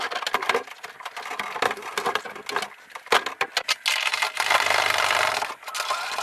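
Metallic knocks and clatter as an aluminium ute-tray headboard and hand tools are handled while the headboard is fitted back on, followed by a steady rasp from about halfway through, with a short break near the end.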